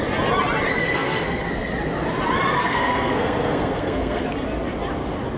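Loud, steady rumble of a Bolliger & Mabillard inverted roller coaster train running its circuit on nylon wheels, with some voices rising and falling over it.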